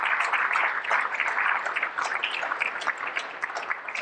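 Audience applauding: dense clapping that thins out and gets quieter toward the end.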